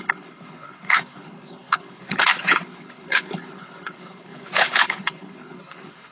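Crinkly wrapping being pulled off a small bowling-pin salt and pepper shaker set by hand, rustling and crackling in short irregular bursts.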